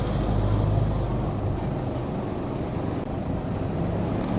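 A motor vehicle's engine running steadily: a low hum over continuous road or motor noise, rising slightly near the end.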